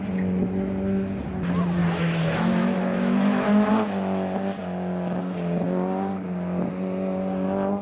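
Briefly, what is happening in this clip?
Opel Kadett C coupé's four-cylinder engine on a slalom run, revving up hard and dropping back again and again as it accelerates between the cones and lifts for the turns.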